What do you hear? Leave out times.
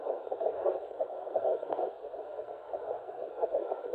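Fetal heartbeat through the speaker of a Huntleigh Dopplex FD2 handheld fetal Doppler: a fast, steady pulsing, much faster than the mother's own heartbeat.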